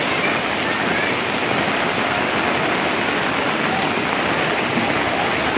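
Heavy rain falling steadily, a dense, even hiss of rain on surfaces.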